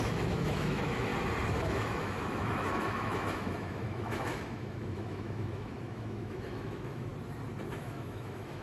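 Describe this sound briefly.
Keio Inokashira Line 1000-series electric train pulling out of the station and passing close by.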